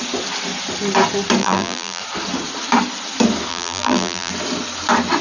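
Chicken frying in tomato gravy in a karahi with a steady sizzle, while a metal slotted spoon stirs it, scraping and knocking against the pan about seven times.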